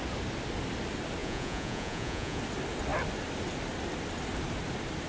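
Loud, steady rushing of ocean surf and wind at the beach, with one short dog yip about three seconds in.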